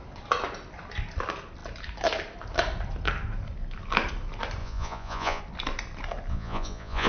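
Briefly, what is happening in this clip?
A Doberman chewing raw chicken legs and feet, some of the meat still partly frozen, with a run of irregular sharp bone crunches.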